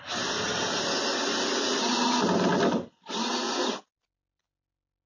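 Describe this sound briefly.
Handheld power drill driving screws through 2x4 boards into the wooden underside of a porch.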